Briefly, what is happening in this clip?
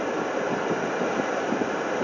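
Steady noise of a car heard from inside its cabin with the engine running.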